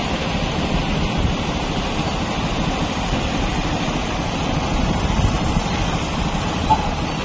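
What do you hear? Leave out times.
Heavy container truck's diesel engine running at low speed as the lorry crawls over a potholed road, mixed with steady wind noise on the microphone.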